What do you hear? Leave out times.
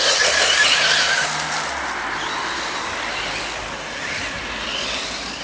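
Reely Carbon Fighter 1:10 RC buggy running hard: a high motor and gear whine that rises and falls in pitch with the throttle, over a rushing hiss.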